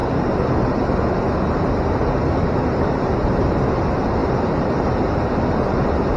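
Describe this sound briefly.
River water pouring over a weir and churning in the pool below: a steady roar of rushing water that does not change.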